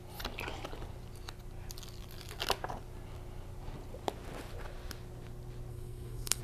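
Scattered soft clicks, crinkles and rustles from adhesive ECG electrode pads being handled and pressed onto a dog's side, over a steady low hum.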